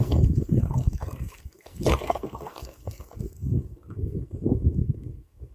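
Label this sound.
wind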